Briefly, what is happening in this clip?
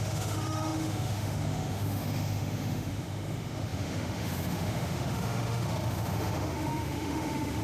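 Diesel locomotive sounding its air horn in two blasts.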